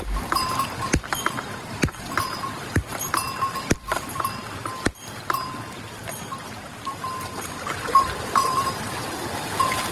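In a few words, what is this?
rock hammer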